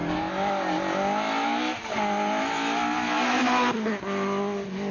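Rally car engine at full throttle on a stage, its pitch climbing through the revs and dropping sharply at a gear change about two seconds in, then climbing again before another sudden break near four seconds.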